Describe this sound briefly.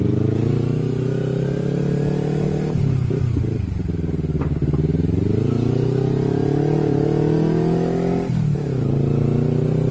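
Kawasaki Versys-X 250 parallel-twin engine under way, its pitch rising and falling with the throttle.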